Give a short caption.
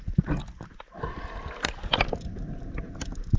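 Water sloshing and gurgling around a GoPro action camera in shallow surf, heard as an irregular muffled rumble with louder surges and scattered sharp clicks and knocks.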